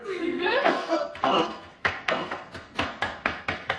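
A man in a coughing fit after inhaling smoke. A drawn-out strained voice sound comes first, then from about halfway through a run of sharp, rapid coughs, about three a second.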